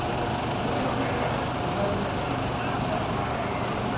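Steady street noise with a motor vehicle engine running, over a faint murmur of voices.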